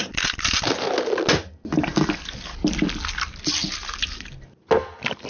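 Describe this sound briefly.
Gloved hands mashing peeled boiled eggs with mayonnaise in a stainless steel bowl, making a run of wet, squishy mashing noises.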